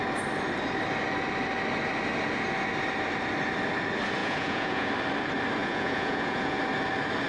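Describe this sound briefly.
A DB ICE 3 high-speed electric train (Siemens Velaro) rolling slowly in to stop at a platform, with a steady whine under the running noise.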